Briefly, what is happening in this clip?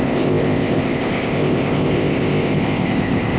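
A CAF-built Bucharest Metro train pulls out of the underground station.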